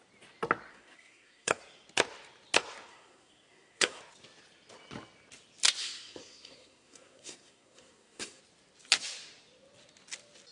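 Sharp wooden chops and knocks, about a dozen single blows at uneven spacing, some with a brief ringing after them.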